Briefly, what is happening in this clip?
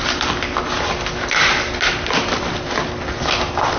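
Yellow rubber gloves being pulled on over the hands: irregular rubbery rustling and stretching.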